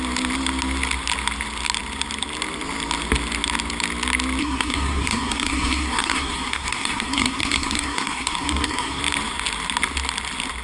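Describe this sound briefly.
300cc two-stroke dirt bike engine under way, its pitch rising and falling again and again as the throttle is worked. Many sharp ticks and knocks sit over it, with a steady low rumble beneath.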